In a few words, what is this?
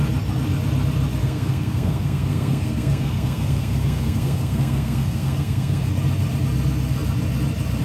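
truck engine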